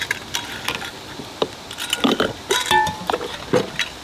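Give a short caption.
Hot cooked mushrooms being spooned through a plastic canning funnel into glass mason jars: a run of sharp clinks and taps of glass and utensils.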